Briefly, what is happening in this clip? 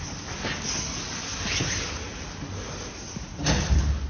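Footsteps walking at an even pace along an indoor corridor floor.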